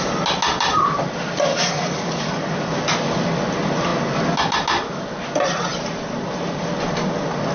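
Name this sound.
pot stirring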